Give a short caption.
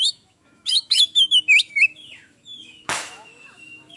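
Male Oriental magpie-robin singing loudly in separate phrases: clear whistled notes mixed with fast rattling runs of repeated notes, with short pauses between phrases.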